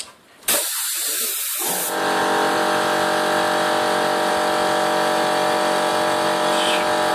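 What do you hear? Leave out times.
A few light clicks.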